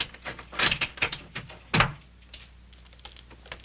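A quick, irregular run of sharp clicks and knocks, the loudest about two seconds in, followed by a few fainter ticks.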